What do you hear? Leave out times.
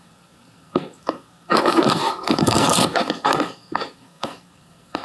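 Striped knee tarantula chewing a cricket: scattered sharp clicks.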